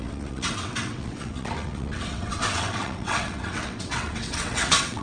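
Footsteps on a hard floor, short knocks about twice a second, over a steady low hum.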